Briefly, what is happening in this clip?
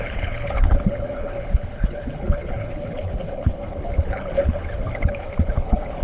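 Muffled underwater sound picked up by a submerged camera while snorkelling: water rushing and bubbling past it, with irregular low bumps and a steady hum underneath.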